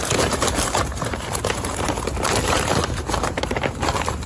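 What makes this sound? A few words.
plastic bag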